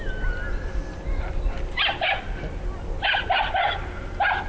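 A dog barking six times in short sharp barks: a pair, then a quick run of three, then one more, over a low rumble.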